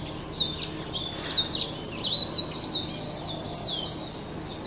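Small birds chirping outdoors: a run of quick, high, downward-sliding chirps, several a second, that thin out about four seconds in, over a steady high-pitched hum.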